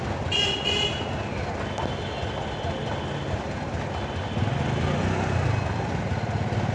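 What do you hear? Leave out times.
Busy street traffic.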